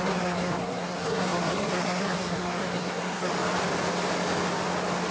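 OD (cylindrical) grinder running with its wheel spinning: a steady motor hum under a broad whooshing noise that swells slightly a few times.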